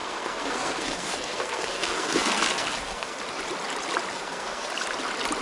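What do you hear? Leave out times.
Steady rush of a river's riffled current, with wind buffeting the microphone.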